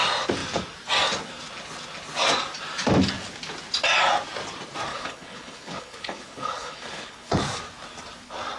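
Short noisy bursts about every second, with two heavy thuds, about two and a half seconds in and again near the end.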